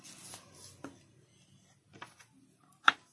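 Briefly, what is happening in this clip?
Fabric shears snipping through cloth in a few short cuts.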